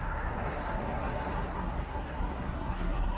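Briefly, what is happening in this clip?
Car cabin noise while driving.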